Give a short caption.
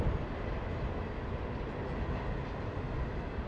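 Cars of an intermodal freight train, loaded with truck trailers and containers, rolling past: steel wheels on rail making a steady noise.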